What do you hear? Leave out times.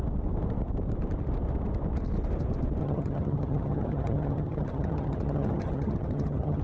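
Harley-Davidson Street Glide V-twin engine running on the move, mixed with steady wind noise on the microphone.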